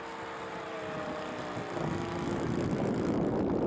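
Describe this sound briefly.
SC91FS .91 four-stroke glow engine of a model Tucano turning a three-blade propeller in flight, its pitch gliding up and down as the plane passes and manoeuvres.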